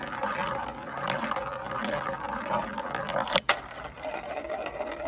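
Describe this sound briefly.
Marble-run ball clattering from a metal channel into a large plastic funnel with a few clicks.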